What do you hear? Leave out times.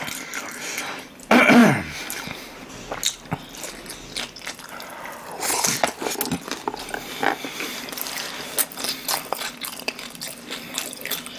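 Close-miked chewing and biting of guobaorou, Chinese sweet-and-sour pork in a crispy yet chewy glutinous-rice batter: many small wet clicks and crunches.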